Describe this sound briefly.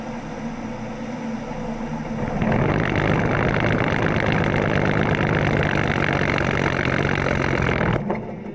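Road and tyre noise from under a pickup with a solid front axle.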